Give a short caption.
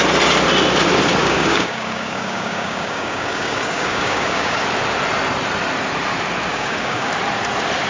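Heavy trucks driving past on a busy road, with engine and tyre noise over continuous traffic.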